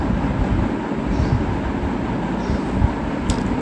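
A spatula stirring thick, simmering daal in a steel kadhai: an uneven low sloshing and scraping, with one sharp click about three and a half seconds in.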